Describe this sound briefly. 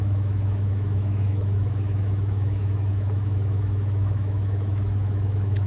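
Steady low electrical hum of rooftop HVAC equipment running.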